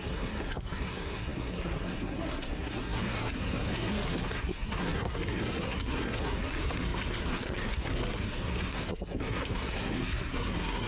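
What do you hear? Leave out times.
Wind buffeting the microphone over the running noise of a mountain bike rolling fast along a dirt trail, with frequent small knocks as the bike hits bumps.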